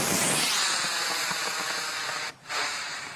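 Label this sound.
rocket motor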